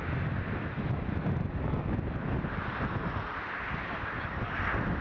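Engine noise from an Airbus A340-600's four Rolls-Royce Trent 500 turbofans at takeoff power as the jet climbs away: a loud, deep rumble that wavers in loudness.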